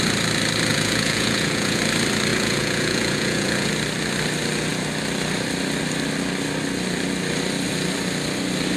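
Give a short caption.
Snowblower's gasoline engine running steadily under load as the auger and chute throw snow. It grows louder.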